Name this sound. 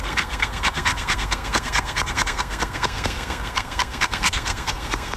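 knife on wood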